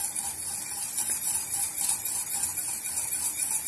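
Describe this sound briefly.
A wire whisk beats sugar into milk in a stainless steel pot, its wires scraping and rattling against the metal in quick, continuous strokes.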